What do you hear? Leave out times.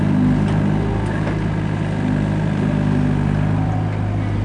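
Doosan DX55W wheeled excavator's diesel engine running steadily while the bucket digs soil and brick rubble.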